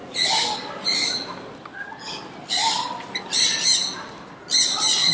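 Birds calling: about five short calls in a row, roughly a second apart.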